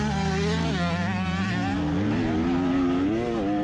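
Motocross dirt bike engine revving hard, its pitch rising and falling quickly with the throttle.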